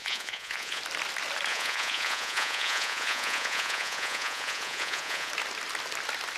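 Audience applause: a few separate claps at first, swelling within about a second into dense, steady clapping from many hands, which eases slightly near the end.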